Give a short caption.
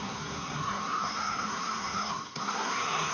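Countertop electric blender puréeing cooked pumpkin soup, its motor running steadily and growing a little louder.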